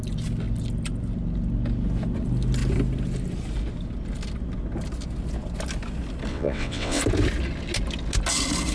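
Steady low hum of a car idling, heard from inside the cabin. Near the end come a few short, louder sounds of drinking from a fast-food paper cup.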